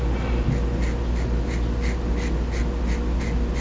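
A felt-tip marker drawing a line on the side of a roll of tape, in short faint strokes about three a second, starting under a second in.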